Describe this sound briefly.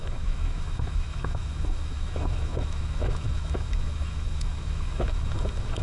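Sounds aboard a fishing kayak on calm water: a steady low rumble of wind on the microphone under irregular light knocks and clicks.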